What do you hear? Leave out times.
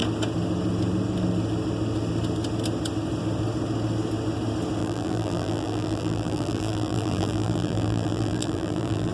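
A motor running steadily.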